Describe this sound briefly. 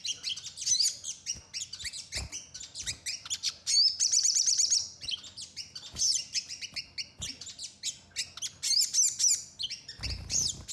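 Caged sunbird (sogon) singing.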